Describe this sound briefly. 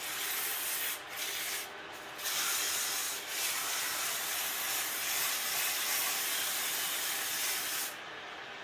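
Wood lathe running, with a tool working against the spinning wood: a loud rasping hiss over a steady motor hum. The hiss breaks off many times for a moment and comes back, while the hum goes on.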